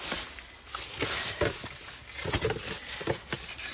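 Plastic bags, styrofoam and packaging rustling and crinkling as a gloved hand rummages through trash, with several irregular knocks.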